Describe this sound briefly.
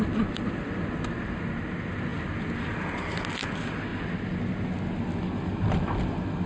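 Steady low rumble of a car's engine and tyres on the road, heard from inside the moving car, with a few short sharp clicks.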